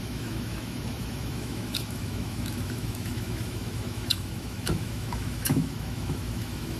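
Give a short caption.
Eating sounds: a spoon and fingers scraping and clicking against a plate and plastic food containers, eight or so light taps spread out over a steady low hum.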